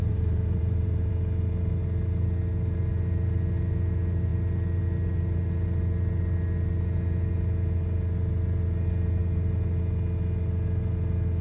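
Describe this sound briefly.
Small light aircraft's fan-cooled engine running up.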